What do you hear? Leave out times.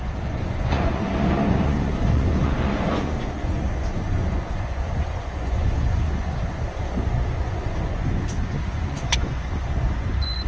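Steady low rumble of a boat's engine running, with wind buffeting the microphone.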